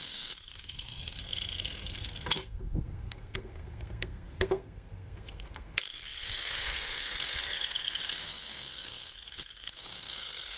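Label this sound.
angle grinder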